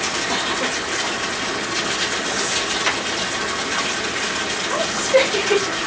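Bathtub tap running, a steady rush of water filling the tub. About five seconds in comes a brief cluster of short, high vocal squeaks.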